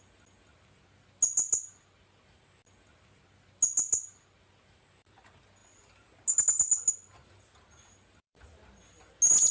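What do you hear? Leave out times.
Philippine hanging parrot (colasisi) calling.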